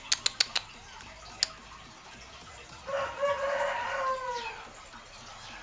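Four quick sharp clicks, then one more, followed by a single drawn-out animal call lasting about a second and a half that holds its pitch and drops at the end.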